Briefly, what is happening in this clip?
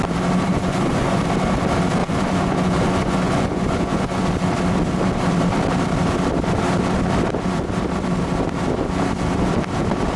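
Yamaha 50 four-stroke outboard running steadily at speed, with water rushing behind the transom and wind on the microphone.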